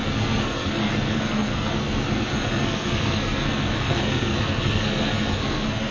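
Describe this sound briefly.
Steady rushing airflow noise in the cockpit of a Schweizer SGS 1-26E glider in gliding flight, with a steady low hum underneath.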